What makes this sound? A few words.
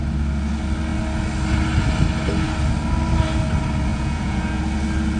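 excavator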